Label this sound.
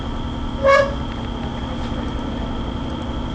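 horn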